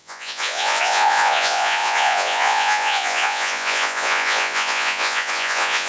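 Audience applauding, breaking out just after the start, with voices whooping and cheering over the clapping for the first few seconds.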